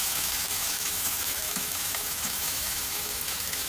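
Thin strips of sirloin steak sizzling steadily as they sear in hot oil over medium-high heat, with a few faint clicks of metal tongs turning the pieces.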